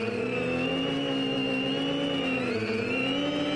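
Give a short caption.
Quadcopter's Tiger MT2216-9 1100kv brushless motors driving APC 9x4.7 propellers, heard from the onboard camera: a loud, unbroken whine whose pitch keeps rising and falling with the throttle.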